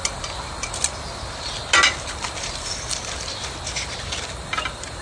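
Metal tongs and aluminium foil being handled as a barbecued pork steak is lifted out of a foil-lined pan: a few light clicks and one sharper clack about two seconds in, over a steady low outdoor background.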